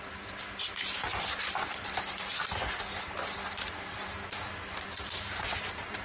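Sheets of printed paper being flipped through and lifted by hand: a string of irregular short papery rustles and taps.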